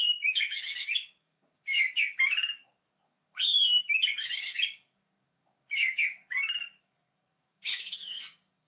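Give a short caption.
Oriental magpie-robin (kacer) singing.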